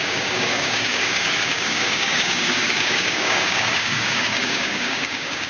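HO-scale model train, a steam locomotive with passenger coaches, rolling past on the layout track: a steady rushing noise of wheels on rail that swells toward the middle and fades near the end.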